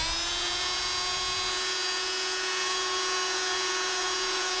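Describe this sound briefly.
Small handheld electric sander worked against a painted alloy wheel rim to smooth filler over rim damage.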